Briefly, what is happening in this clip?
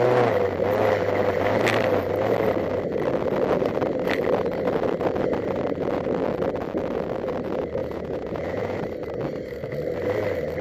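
Wreck-race car's engine revving hard.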